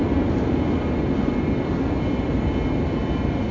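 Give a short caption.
OOYA RE2-1450D radial arm drill press running as its arm is raised up the column.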